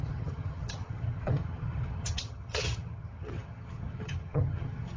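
Scattered light clicks and knocks of a meal at the table, plates and utensils being handled while people eat, over a steady low hum.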